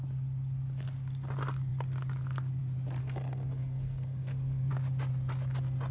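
A car engine idling with a steady low hum. Footsteps crunch on packed snow and ice, in quick uneven steps that start about a second in.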